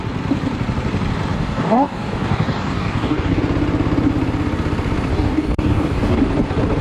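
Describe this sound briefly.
Go-kart engine running under throttle, heard from the driver's seat.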